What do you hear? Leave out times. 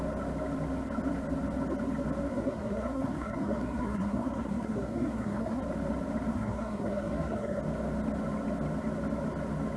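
Motor cruiser's engine running steadily, a constant-pitch hum that holds unchanged throughout.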